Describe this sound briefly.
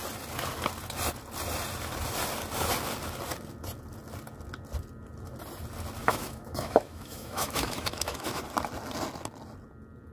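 Paper lining a fried-chicken basket crinkling and rustling as the chicken is handled, with sharp crackles. It comes in three stretches.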